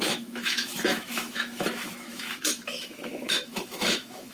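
Cardboard shipping box being opened by hand: irregular sharp clicks and scrapes of cardboard and packing tape.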